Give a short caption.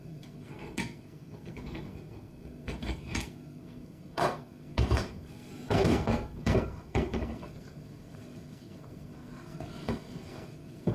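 Hand deburring tool scraping along the machined edges of an exhaust manifold's port openings to remove the burrs the cutter left. It comes as irregular short scrapes and clicks of metal on metal.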